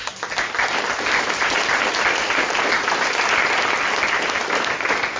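Audience applauding, breaking out suddenly just after the start and keeping up steadily as a dense patter of many hands clapping.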